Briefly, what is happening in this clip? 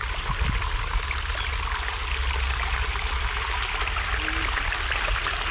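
Water running along a concrete irrigation channel, a steady rushing and trickling sound.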